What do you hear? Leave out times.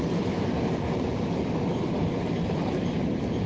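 Interior of a Montreal Metro MR-63 rubber-tyred subway car running through the tunnel.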